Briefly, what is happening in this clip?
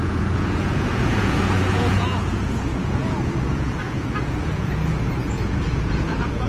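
Steady low drone of street traffic and a nearby vehicle engine, with indistinct voices of people talking.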